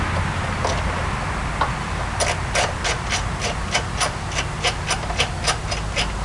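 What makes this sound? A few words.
ratchet wrench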